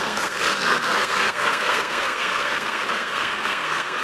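Audience applauding: many hands clapping together, starting suddenly and holding steady.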